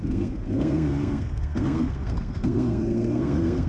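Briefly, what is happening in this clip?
Off-road dirt bike engine revving hard and constantly rising and falling in pitch as the rider works the throttle along a rough trail, with frequent brief drops where the throttle is shut off.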